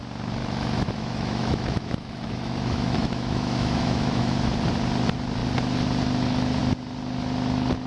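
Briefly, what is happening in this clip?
Yamaha Wildstar XV1600's air-cooled V-twin engine running steadily at highway cruising speed, with wind buffeting the microphone.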